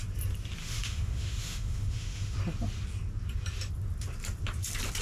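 Small spinning reel on an ice fishing rod being cranked to bring up a big fish hooked through the ice: faint irregular ticking and rasping from the reel, over a steady low rumble.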